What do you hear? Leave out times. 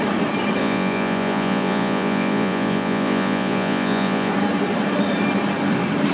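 TagWorks laser engraving kiosk running steadily with an even machine hum while it engraves a metal pet tag.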